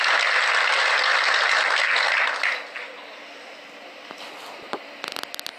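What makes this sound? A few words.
applause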